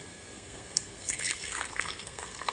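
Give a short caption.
Coffee being poured from a carafe into a ceramic mug.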